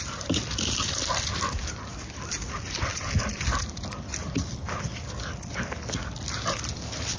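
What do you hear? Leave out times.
A dog moving about and breathing hard in dry leaves on grass.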